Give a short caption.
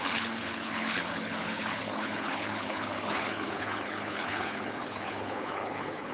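Propeller drone of a close formation of piston-engined warbirds: an Avro Lancaster's four Rolls-Royce Merlin engines with a Hawker Hurricane and a Supermarine Spitfire.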